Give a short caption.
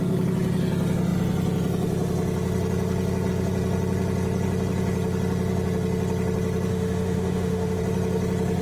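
Turbocharged 2018 Ford Mustang GT's 5.0 Coyote V8 idling, its exhaust dumped straight out through the hood, with the idle speed shifting slightly now and then. Under it is the engine tick known on 2018–2019 Mustang GTs, which the owner says the hood-exit exhaust makes louder.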